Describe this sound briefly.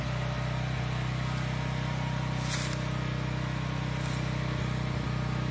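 Generator engine running at a steady speed, a constant hum.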